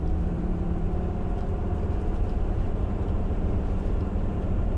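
Ford V10 Triton engine of a Class A motorhome pulling steadily up a grade, a constant low drone with road rumble, heard from inside the cab.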